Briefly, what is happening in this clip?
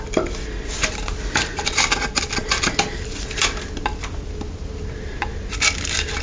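Hand chisel paring wood: a run of small, sharp slicing clicks as thin shavings come off.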